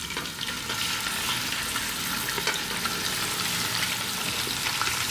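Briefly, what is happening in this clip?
Raw mutton pieces frying in hot desi ghee: a steady sizzle with scattered small pops as the meat goes into the fat.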